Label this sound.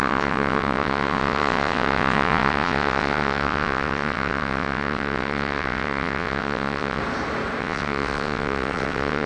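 jet engine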